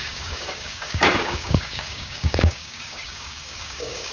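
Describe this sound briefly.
Chopped onion and garlic sizzling in hot oil in an enamelled pan, with a few short sharp knocks.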